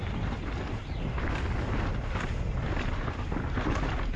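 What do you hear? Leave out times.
Wind buffeting a mountain bike's camera microphone during a fast downhill run, with the tyres rumbling over gravel and roots and the bike rattling and knocking over the bumps.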